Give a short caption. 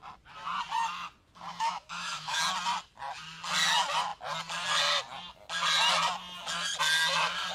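A flock of birds honking harshly, many calls overlapping almost without pause.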